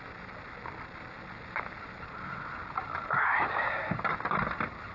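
Handling noise as metal fishing pliers on a coiled lanyard are used and moved: a single click, a brief rustle past the middle, then a quick run of sharp clicks and knocks near the end.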